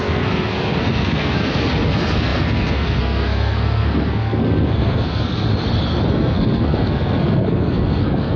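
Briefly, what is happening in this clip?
Wind buffeting the microphone in the open.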